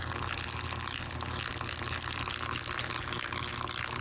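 Salt water crackling and sizzling as mains current shorts across a TV cable converter box's circuit board sitting in it, a dense run of sharp crackles over a steady low hum.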